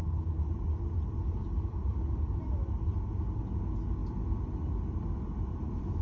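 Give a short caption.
Steady low rumble inside the cabin of a Boeing 737-800 rolling slowly along the ground after landing: its engines running at low thrust and the wheels on the pavement, with a faint steady hum above it.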